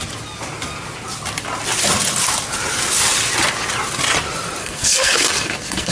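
Hen feeding on a banana plant's stem: short, scratchy bursts of rustling and tearing as it pecks and pulls at the fibres and dry leaves, about one and a half, three, and five seconds in, the last the loudest.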